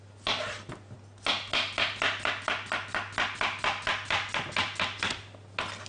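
Kitchen knife chopping courgette on a cutting board: one cut, then a quick, even run of knife strokes hitting the board, about six a second for nearly four seconds, and a couple more near the end.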